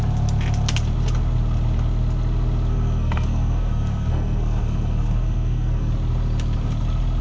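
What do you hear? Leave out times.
Mini excavator's engine running steadily while the bucket digs a ditch, scraping and crunching through wet soil and roots with scattered knocks.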